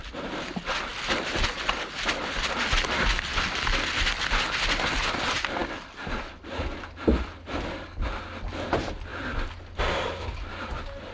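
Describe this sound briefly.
An airsoft player's running footsteps with gear rustling and hard panting breath as he moves across grass.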